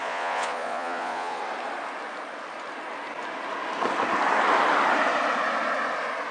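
Road traffic: a vehicle passes about halfway through, its tyre and engine noise swelling and fading over a steady rush of traffic.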